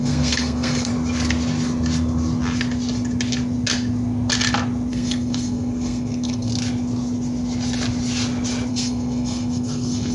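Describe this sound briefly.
Cloth rubbing over a plastic spinning fishing reel as it is wiped down and turned in the hands.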